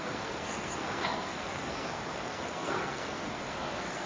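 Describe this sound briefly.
Steady rush of river water flowing past broken ice floes.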